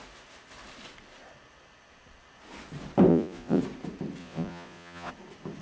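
A Doberman mouthing and picking up a ring toy from the carpet: quiet at first, then from about three seconds in a loud short knock followed by several fainter knocks and scuffs.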